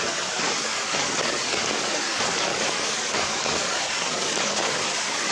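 Heavy rain falling steadily, a loud even hiss.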